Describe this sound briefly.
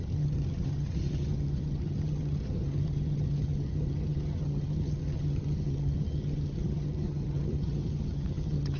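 Airbus A320 cabin noise while taxiing after landing: a steady low rumble with an even hum from the engines at idle.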